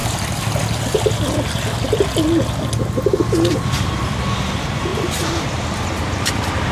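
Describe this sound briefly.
Domestic pigeons cooing, short low warbling coos repeated over a steady low hum.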